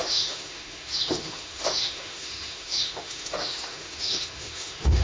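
A small bird chirping over and over, a short high chirp about every half second to a second. Faint light clicks come from pepper slices being set on a metal serving tray, and there is a low thump near the end.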